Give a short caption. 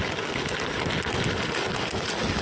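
Tandem bicycle tyres rolling over a gravel track, a steady crunching hiss with scattered sharp pops and clicks from loose stones.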